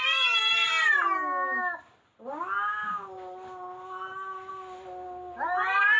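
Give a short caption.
Two cats threatening each other.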